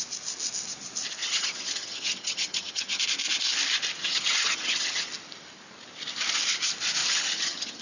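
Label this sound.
scrubbing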